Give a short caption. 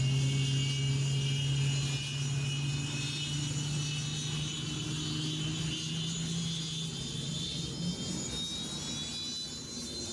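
Antonov An-178's turbofan engines whining at the ground.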